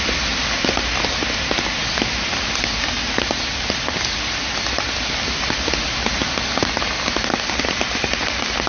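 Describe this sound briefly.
Steady rain with many close, separate drops dripping and spattering.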